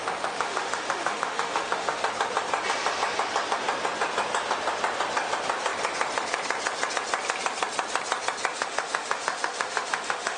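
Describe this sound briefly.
Rotary plastic cap molding machine running.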